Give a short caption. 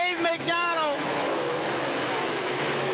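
Dirt late model race cars at speed in a pack, their V8 engines running hard under throttle as a steady, dense engine noise.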